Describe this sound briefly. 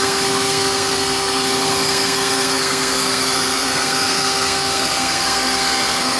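A large wet/dry shop vacuum with a small micro-cleaning nozzle runs steadily, a constant loud hum with a steady whine. It is sucking out the bleach-rinse residue and dirt from the bottom of a window air conditioner.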